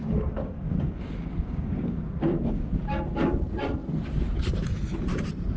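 Wind buffeting the microphone as a steady rumble, with a run of sharp knocks and clicks through the middle.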